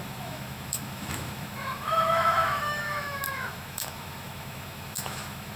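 A single drawn-out call, rising then falling in pitch and lasting about a second and a half, over a low steady hum, with a few light clicks scattered through.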